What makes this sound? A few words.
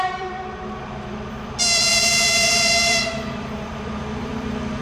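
locomotive horn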